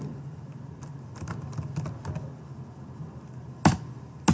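Typing on a computer keyboard: scattered keystrokes, with two louder clicks near the end.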